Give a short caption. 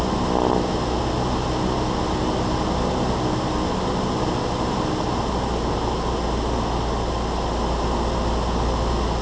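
Cessna 172's piston engine and propeller droning steadily on approach to land.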